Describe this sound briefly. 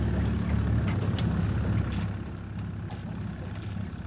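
Motorboat engine running steadily at cruising speed, a low even hum with the hiss of the hull on the water.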